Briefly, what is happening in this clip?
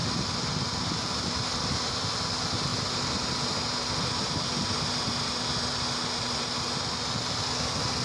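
Electric drill running steadily at speed, spinning a screw and nylon-insert lock nut while a flat file is held against the nut to grind it into a cone: a constant motor whine with the file scraping on the metal.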